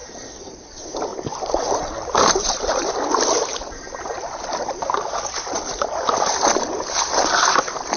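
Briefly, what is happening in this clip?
Shallow river water sloshing and splashing unevenly, with several sharp knocks along the way.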